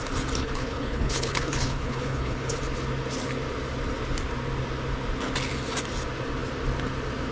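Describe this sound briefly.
Trading cards and plastic card sleeves being handled.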